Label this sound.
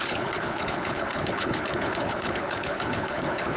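campfire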